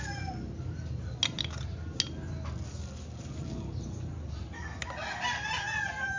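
A rooster crowing: the tail of one crow just at the start, then a second long crow from about four and a half seconds in, falling in pitch at the end. Two sharp clicks about a second apart come between the crows.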